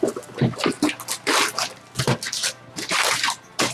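Sealed trading-card boxes being ripped open, their wrapping and cardboard tearing in a quick, irregular series of short rips.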